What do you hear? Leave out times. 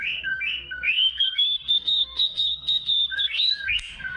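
Cockatiel whistling and chirping: a run of short rising notes, a long steady high whistle.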